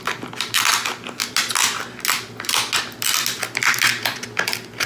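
Scissors snipping through the hard shell of a cooked Alaskan king crab leg. It comes as an irregular run of sharp snips and cracks, about two or three a second.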